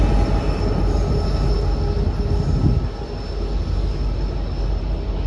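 A consist of EMD diesel locomotives on a coal train rumbles past at speed, with engine and wheel-on-rail noise. About two and a half seconds in, the sound drops as the units move away, leaving a lower, steady rumble.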